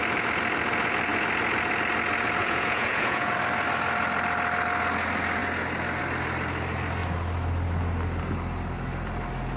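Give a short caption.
1996 Blue Bird school bus engine idling steadily.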